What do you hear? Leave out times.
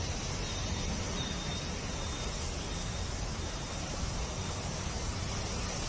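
Steady rushing noise of a car driving through a flooded street.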